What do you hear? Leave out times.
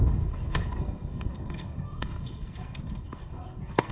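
Tennis serve: light ball-bounce and footstep clicks on the hard court.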